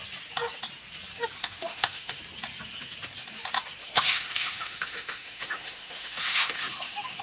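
Hands packing and pressing salted small fish for prahok down into a clay jar: a run of small clicks and scrapes, with louder scuffs about four and six seconds in.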